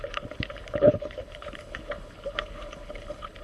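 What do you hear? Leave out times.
Underwater sound picked up by a camera in its housing.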